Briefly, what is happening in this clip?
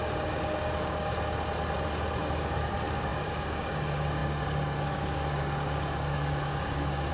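Diesel engine of a self-loading concrete mixer running steadily as the machine works, its pitch shifting a couple of times.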